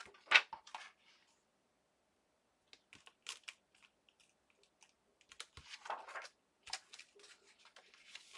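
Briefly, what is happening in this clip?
Paper being handled, rustling and crinkling in short bursts, among many small clicks and taps on a desk.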